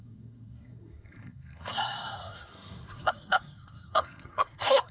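A woman laughing in a run of short, sharp, high-pitched bursts, each falling in pitch, starting about three seconds in. A brief noisy sound comes just before, about two seconds in.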